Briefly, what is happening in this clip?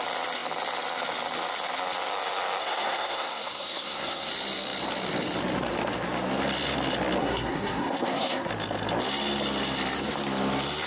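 Small scooter engine running as the scooter rides along.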